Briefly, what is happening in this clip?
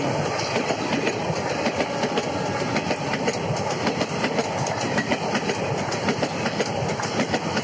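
Blue ICF passenger coaches of an Indian Railways express rushing past close by: a steady loud rush with rapid clatter of the wheels over the rail joints.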